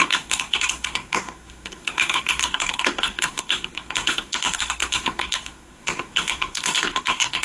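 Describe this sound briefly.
Typing on a mechanical keyboard with stock, unlubed Everglide Sakura Pink 45 g linear switches, in an Octagon V3 with an aluminium plate and GMK keycaps. It is a quick, continuous run of keystrokes, broken by a few brief pauses.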